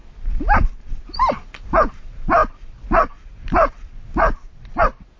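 A dog barking close to the microphone: a steady run of about nine barks, a little under two a second, starting about half a second in.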